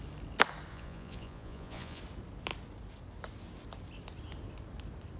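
Slingshot shot: one sharp snap of the rubber bands about half a second in, followed by a few fainter clicks about two to three and a half seconds later.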